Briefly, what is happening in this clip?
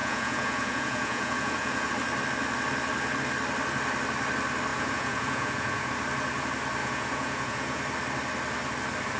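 Electric flour mill (atta chakki) running steadily while grinding grain into flour: a constant mechanical drone with a steady high whine.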